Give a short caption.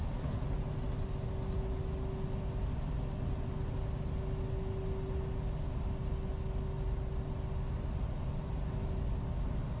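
Semi-truck cab at highway cruising speed.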